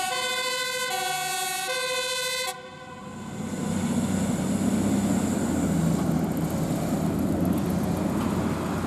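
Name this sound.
fire engine siren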